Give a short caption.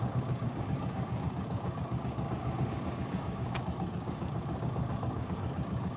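Small fishing boat's engine running steadily at an even speed, with no change in pitch.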